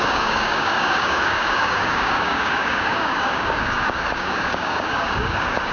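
Heavy rain pouring down in a steady, loud hiss, with cars swishing through standing water on the flooded road.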